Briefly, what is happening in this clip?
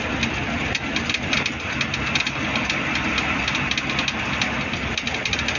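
Inside a moving bus: the engine runs steadily under road noise, with a constant fine clatter of rattling fittings.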